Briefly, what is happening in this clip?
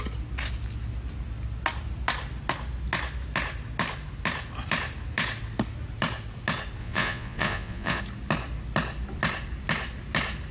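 A thin wooden stake being knocked into the ground with a thick wooden stick.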